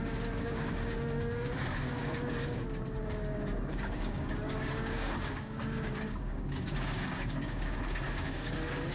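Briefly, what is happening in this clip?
Mitsubishi Mirage Cyborg RS rally car's MIVEC four-cylinder engine at full effort, heard from inside the cabin, its pitch climbing through the revs and dropping at each gear change. Under it runs a constant gravel rush from the tyres and stones striking the car.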